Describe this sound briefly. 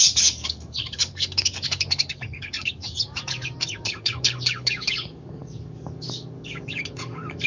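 Caged lovebirds and budgerigars chirping, many quick high chirps in runs that pause briefly.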